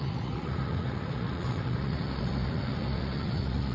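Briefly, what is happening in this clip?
Diesel engine of an SVI heavy rescue fire truck running steadily at low revs, a loud, low, even rumble, as the truck creeps along close by.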